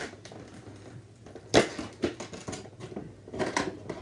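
Cardboard action-figure box with a plastic window being handled and pried open by hand: scattered clicks and crinkles, the sharpest about two seconds in and a cluster of smaller ones near the end.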